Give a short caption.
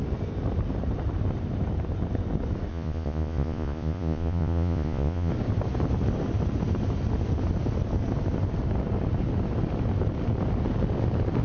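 Wind rushing over the microphone of a camera on a motorcycle moving at road speed, with the motorcycle's engine running steadily beneath it.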